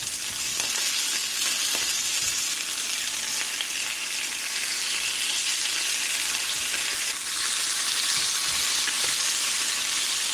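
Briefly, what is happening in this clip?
Yellowfin croaker fillets sizzling steadily in hot olive oil in a frying pan.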